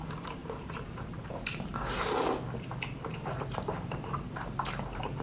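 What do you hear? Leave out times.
Close-miked chewing of a mouthful of rice and Samyang spicy noodles.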